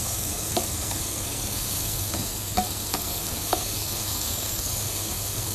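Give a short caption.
Strips of beef sirloin sizzling steadily in a hot frying pan as they are seared quickly, with a few light clicks as the pieces are turned with metal tongs.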